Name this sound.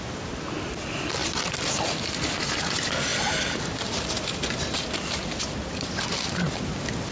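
rustling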